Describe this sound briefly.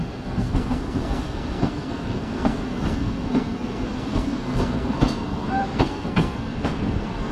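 Kohat Express passenger train running along the track, its wheels clacking over the rail joints over a steady rumble.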